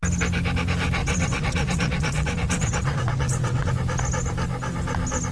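Rapid, even panting that starts abruptly and keeps going, several breaths a second, over a steady low hum.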